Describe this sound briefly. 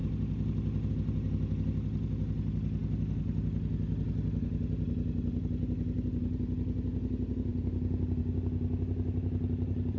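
2021 Yamaha Tenere 700's 689 cc parallel-twin engine idling steadily.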